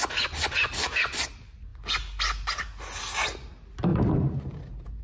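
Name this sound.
knife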